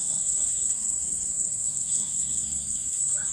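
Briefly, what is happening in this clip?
Steady high-pitched insect chorus.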